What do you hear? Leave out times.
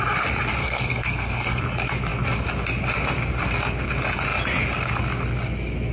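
Ice cubes clinking and rattling in a plastic cup as a straw stirs them: irregular sharp clicks over a steady low hum.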